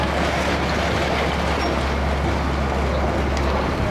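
Hitachi excavator's diesel engine running steadily while it demolishes a stone building, over a continuous rushing noise of crumbling masonry.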